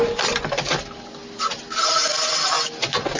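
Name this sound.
power drill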